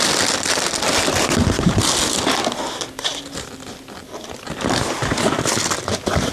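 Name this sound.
packaging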